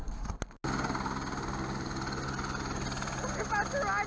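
Low vehicle rumble that cuts off abruptly about a second in. It is followed by the steady, even hum of helicopter engines running, with constant tones in it. Voices come in near the end.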